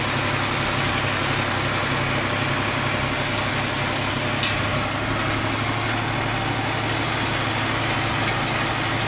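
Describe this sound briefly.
Tractor engine running at a steady speed while pulling a spring-tine cultivator through the soil: a constant low drone that holds the same pitch throughout.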